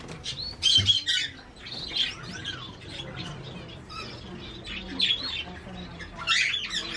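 Many caged parrots and other pet birds squawking and chirping, with overlapping short, shrill calls throughout and louder bursts about half a second in and again about six seconds in.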